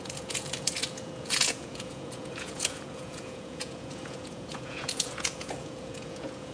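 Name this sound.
garlic peeling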